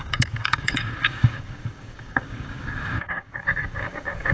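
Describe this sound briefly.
Scrapes and knocks from someone moving about on a rocky lake shore.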